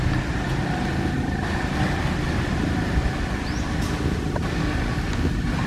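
Steady low outdoor rumble, like distant traffic, with a short high rising squeak about three and a half seconds in.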